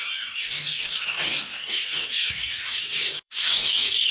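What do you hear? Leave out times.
A flock of budgerigars chattering, many birds chirping and warbling at once in a busy, continuous stream.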